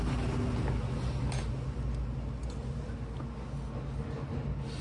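A vehicle engine running with a steady low hum that is loudest at the start and slowly fades, with a few light clicks of metal parts being handled.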